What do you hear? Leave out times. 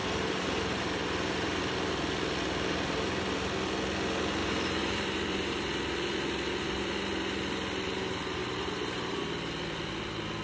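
John Deere tractor's diesel engine running steadily under load with the front wheels lifted and the rear implement dragging in the soil.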